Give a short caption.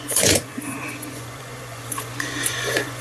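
Handling noise from a plastic cable end cap and mains lead being turned over in the hands.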